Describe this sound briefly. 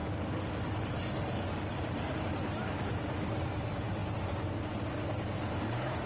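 Engines of two drag cars, a Chevelle and an early Chevy II Nova, idling loud and steady while staged at the starting line.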